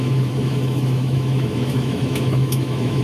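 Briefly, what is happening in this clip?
ATR 72 turboprop's engine and propeller heard from inside the cabin while taxiing.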